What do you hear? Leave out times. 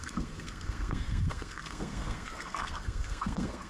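Wind buffeting the microphone.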